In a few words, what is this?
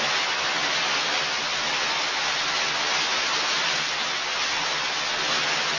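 waterfall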